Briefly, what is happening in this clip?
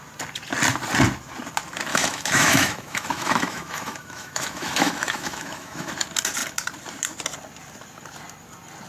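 Plastic snack wrappers and nut shells crinkling and rattling in a plastic dustbin as a hand rummages through them, in irregular bursts of crackles and clicks.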